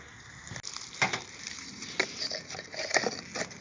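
Irregular light clicks and scrapes of a wooden block being pushed against a plastic hive entrance reducer to close off part of the hive entrance.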